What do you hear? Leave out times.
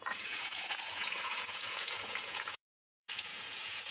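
Sliced red onions and garlic hitting hot oil and sizzling hard in a frying pan.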